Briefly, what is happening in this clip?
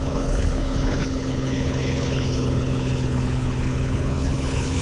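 A few irregular knocks and clatter.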